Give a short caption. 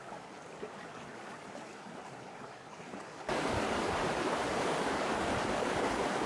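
Shallow mountain stream rushing over rocks, a steady wash of water.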